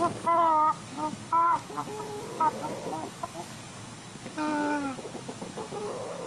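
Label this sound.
chicken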